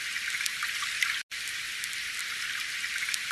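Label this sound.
hiss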